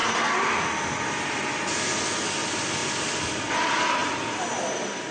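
CNC lathe running its program: the spindle turning and the slides making rapid traverse moves. A steady whine runs under two swells of machine noise, one right at the start and one about three and a half seconds in.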